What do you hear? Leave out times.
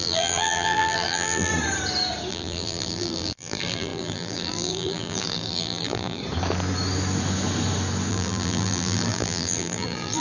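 Outdoor birdsong.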